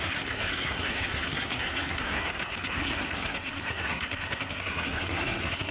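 Two-wheel walking tractor's single-cylinder diesel engine running with a rapid, steady knock.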